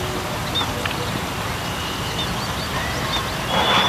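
Open-air ambience: scattered short bird chirps and whistles over a low, steady rumble, with one brief louder, noisier sound near the end.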